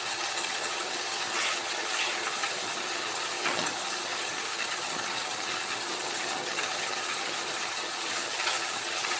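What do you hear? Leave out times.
Beef and broccoli sizzling and steaming in a covered frying pan under a glass lid, steam-cooking in added water. A steady hiss.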